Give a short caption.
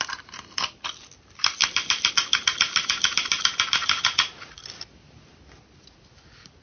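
Plastic toy container being twisted open.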